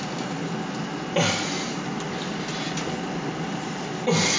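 Two short throaty grunts from a man straining as he tightens a threaded pipe fitting with a large spanner, about three seconds apart, over a steady background hum.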